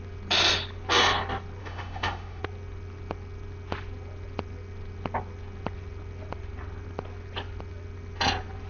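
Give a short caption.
Basset hound sniffing.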